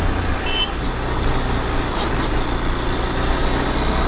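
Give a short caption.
A vehicle horn honks.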